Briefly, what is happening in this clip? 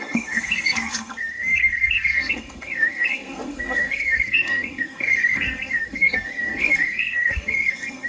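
A songbird singing: a near-continuous string of short, rapid warbled phrases, repeated over and over with only brief breaks.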